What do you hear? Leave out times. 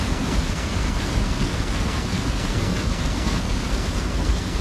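Steady rushing noise with a heavy low rumble.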